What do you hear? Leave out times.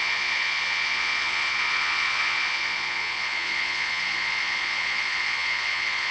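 Stand mixer running on high with its wire whisk beating mayonnaise in a stainless steel bowl: a steady motor whine over a hiss.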